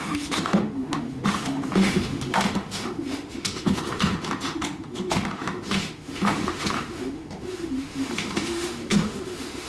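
Irregular plastic clicks and knocks as a kitten bats at the ball inside a plastic circular track toy, a few taps a second with pauses between.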